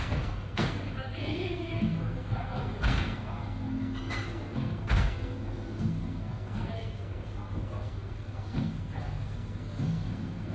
Berlin, Möbel Olfe - Möbel Olfe: Ouverture, Sonntag 15.07, 21:45
abend, sommerliche stimmung, das möbel olfe öffnet gerade, platz an der tür, klänge von innen und aussen
evening, summer, pub opens, at the door, sounds from in and outdoors
Berlin, Deutschland